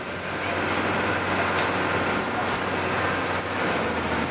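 Outrigger boat's engine running steadily at cruising speed, with wind and water rushing past the hull.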